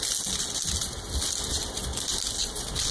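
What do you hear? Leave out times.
Eclectus parrot chewing and tearing at a woven chew toy with its beak: irregular crackling and crinkling.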